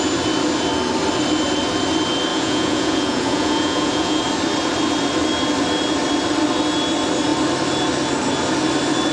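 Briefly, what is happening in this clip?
Solar Saturn 750 kW liquid-fuelled gas turbine generator running unloaded just after an engine rebuild: a loud, steady rush with a high turbine whine that slowly rises in pitch.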